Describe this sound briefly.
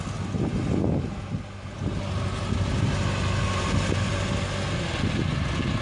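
A 1989 John Deere 410C backhoe loader's diesel engine running as the machine drives and turns, its pitch rising and falling with the throttle.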